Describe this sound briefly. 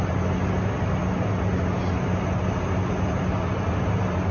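Steady cabin noise of a private jet in cruise flight: an even rush of air with a constant low hum underneath.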